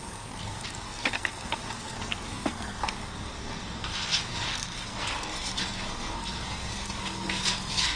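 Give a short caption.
Cooking oil hissing and sizzling on a hot flat-top griddle as it is poured on and spread around with a spatula, with scattered light scrapes and ticks of the spatula on the steel cooktop. A steady low rumble runs underneath.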